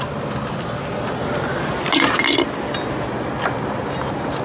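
Light clinking and clicking of hands handling parts: a short cluster of clinks about two seconds in and a single faint click later, over a low steady hum.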